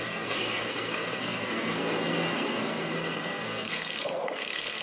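Huina RC excavator's electric motors and gears whining as the boom and bucket move, the whine stepping up in pitch about two seconds in. Two short hissing bursts come near the end.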